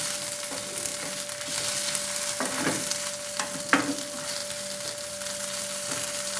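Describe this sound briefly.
Sliced onions with ginger-garlic paste sizzling in oil in a non-stick frying pan, stirred with a wooden spatula that scrapes against the pan now and then.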